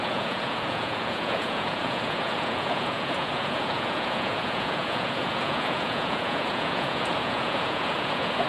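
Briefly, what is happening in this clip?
Heavy rain pouring steadily onto a wet paved yard, puddles and the leaves of potted garden plants: a dense, even rush of water.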